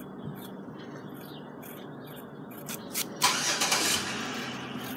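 Pen drawing on paper: faint short scratches, then a louder scratching rush of under a second about three and a half seconds in, over a low steady hum.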